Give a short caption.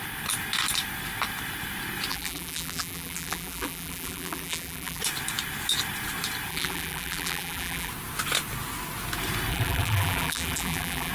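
Small sharp clicks and taps at irregular intervals: thin plastic kit pieces being handled and pressed together by hand.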